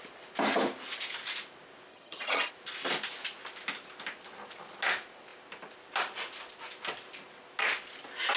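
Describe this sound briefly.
A knife cutting a bar of baking chocolate on a cutting board: irregular sharp knocks and clicks, some in quick clusters, with rustling of the foil wrapper.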